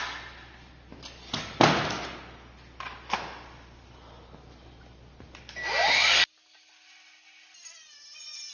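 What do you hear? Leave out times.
A few knocks and one loud clank of metal being handled.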